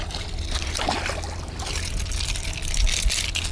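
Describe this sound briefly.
Splashing and dripping water as a hooked Moses perch is reeled up and lifted out of the river on light fishing line, with scattered sharp clicks.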